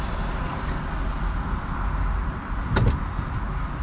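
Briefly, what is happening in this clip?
Low, steady rumble of a parked vehicle's idling engine heard from inside the cabin.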